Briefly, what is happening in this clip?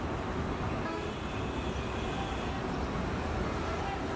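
Volvo B9R coach's diesel engine running heavily close by amid road traffic.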